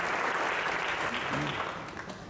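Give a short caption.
Theatre audience applauding.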